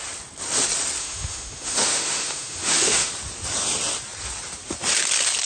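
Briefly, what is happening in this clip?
Footsteps pushing through dense tall grass and weeds.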